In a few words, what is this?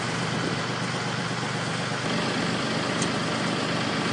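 engine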